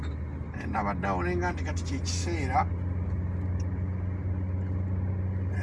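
Steady low drone of a car heard from inside its cabin as it is driven, running evenly with no change in pitch. A man's voice talks over it for the first half.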